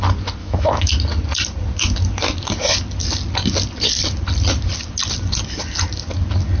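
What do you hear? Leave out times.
Close-up chewing of a hand-fed mouthful of rice and fried okra, with many short sharp mouth clicks and a steady low hum underneath.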